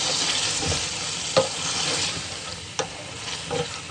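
Beef pieces frying down in a karahi with a steady sizzle while a wooden spatula stirs them. The spatula knocks sharply against the pan about one and a half seconds in and again about three seconds in.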